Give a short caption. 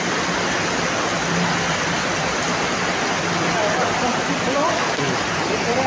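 Water rushing down an open concrete inlet channel and pouring into the beds of a rapid sand filter, a steady splashing rush as the filter is fed with water for filtration.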